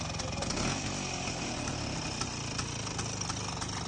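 Scooter engine of a homemade scooter-and-cargo-trolley vehicle idling steadily just after starting.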